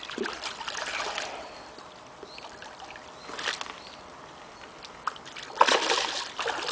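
A hooked mirror carp thrashing and splashing at the water's surface as it is played in, in irregular bursts, the loudest about five and a half seconds in.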